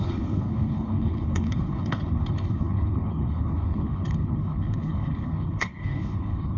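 Scattered metallic clicks and taps of a wrench on the motorcycle's oil filter as it is worked loose, with one sharper click near five and a half seconds in; the filter is stuck. A steady low rumble runs underneath.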